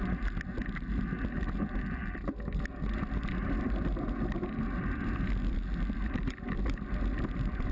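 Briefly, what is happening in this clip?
Mountain bike riding fast down a dirt singletrack, heard through an action camera's microphone: loud, steady wind buffeting over the rumble of tyres on the trail and small rattling knocks from the bike.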